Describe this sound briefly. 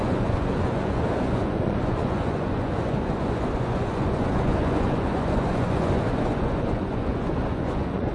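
Loud, steady wind rushing over the microphone of a camera on a bicycle descending at about 70 km/h.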